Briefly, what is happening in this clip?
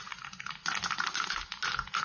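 Crinkling and rustling of a plastic zip pouch as hands rummage among small plastic toy figures inside.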